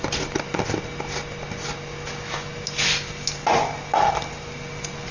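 Mustard seeds popping and crackling in hot oil: scattered sharp pops, a brief sizzle about two and a half seconds in, and two louder pops around three and a half seconds in.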